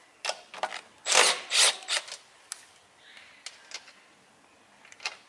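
Milwaukee M12 Fuel cordless driver with a 19 mm socket spinning the rear axle castle nut loose in two short bursts about a second in, after a couple of clicks of the socket going onto the nut. Light metal clicks follow as the loosened nut is handled.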